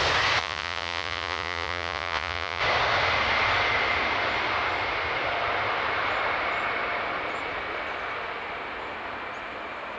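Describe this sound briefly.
Airbus A350-941's Rolls-Royce Trent XWB jet engines at take-off thrust as the airliner rolls past on its take-off run: loud jet noise with a whining tone.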